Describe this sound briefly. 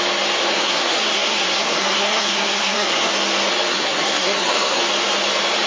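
Table saw with a 60-tooth circular blade running steadily at full speed while ripping a strip of veneered MDF, a steady motor hum and blade whine with the cut adding little on top.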